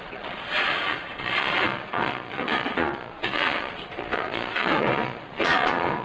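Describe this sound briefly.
Sheet-metal chair panels being bent and folded by hand.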